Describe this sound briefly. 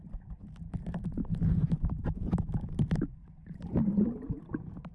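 Water heard through a camera held underwater.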